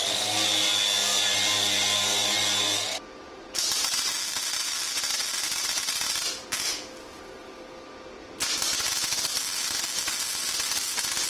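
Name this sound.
welder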